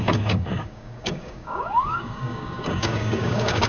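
Videocassette recorder mechanism loading and starting to play a tape: a series of sharp clicks and a faint motor whir, with a short rising whine about two seconds in.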